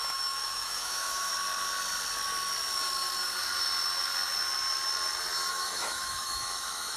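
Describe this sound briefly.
Copter X 250 electric RC helicopter hovering low: a steady high whine from its electric motor and drive gears over the whir of the spinning rotor blades, the pitch shifting slightly as it manoeuvres.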